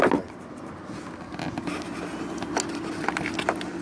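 A few sharp plastic clicks, then faint scattered taps, as the number-plate light's lens and bulb are handled, over a low steady hum.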